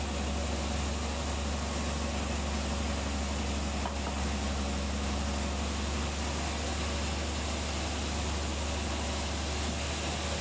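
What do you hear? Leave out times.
Sawmill engine running steadily without cutting.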